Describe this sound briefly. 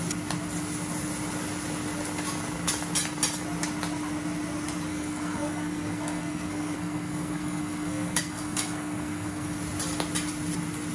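Seafood sizzling on a steel teppanyaki griddle, with a metal spatula and cleaver clicking and scraping on the plate now and then. A steady mechanical hum runs underneath.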